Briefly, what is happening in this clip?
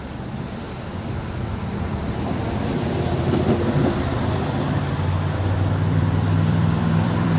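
A diesel locomotive's engine running as a slow train approaches.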